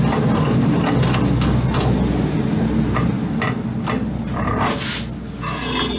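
Metal clicks and knocks as a workpiece is shifted and set by hand in a drill-press vise, over a low steady hum that is strongest in the first half.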